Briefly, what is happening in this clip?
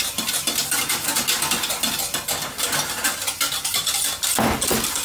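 Wire whisk beating a brown-sugar sauce in a stainless steel saucepan, its wires rapidly clicking and scraping against the pan. A few separate knocks come first.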